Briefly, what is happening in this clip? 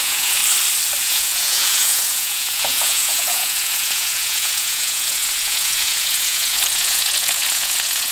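Pheasant breast fillets sizzling steadily in olive oil and butter in a hot frying pan, with a couple of faint clicks.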